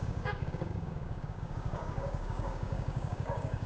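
Motorcycle with an open-pipe exhaust (no muffler) running under way, a loud, rapid low pulsing from the exhaust. A short higher-pitched tone sounds briefly about half a second in.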